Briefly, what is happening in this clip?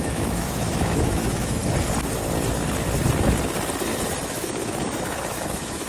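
Mil Mi-17 transport helicopter running on the ground with its main and tail rotors turning: a loud, steady turbine whine and rotor noise, swelling a little at times.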